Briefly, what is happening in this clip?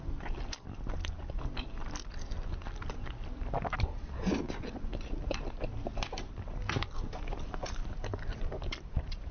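Close-miked chewing and biting of soft, wet food from a bowl of spicy malatang soup, with many short mouth clicks.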